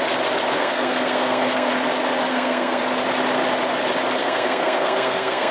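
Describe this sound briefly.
Stoneslinger truck's slinger conveyor running and flinging gravel: a dense, continuous rattle and hiss of stones with steady machine tones underneath. The sound changes abruptly several times.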